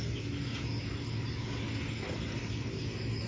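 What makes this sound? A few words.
insect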